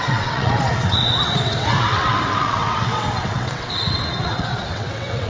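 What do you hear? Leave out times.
Basketball being dribbled on a hardwood gym court amid live game play, with short high squeaks of sneakers and players and spectators calling out throughout.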